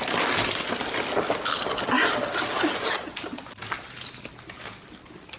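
Rustling of a foil chip bag and crackers and potato chips being crushed by hand and crumbled onto a wooden tabletop, a dense crackle that thins out toward the end.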